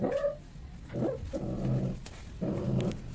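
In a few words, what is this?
cat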